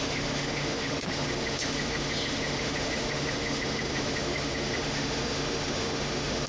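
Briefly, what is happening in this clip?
A few sharp clicks and taps as wires and hand tools are handled at an electrical panel, over a steady low hum.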